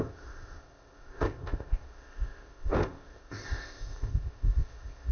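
The hood of a GMC Sierra 2500HD is lowered and latched. A few light clicks come first, then a sharp, loud latch thunk about three seconds in and a brief rustle. It closes with no crunch of contact against the newly fitted A-pillar light brackets.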